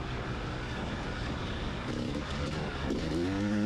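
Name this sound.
dirt bike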